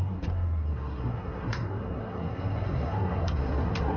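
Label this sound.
latch clips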